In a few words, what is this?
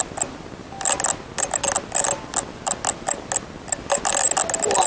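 clicking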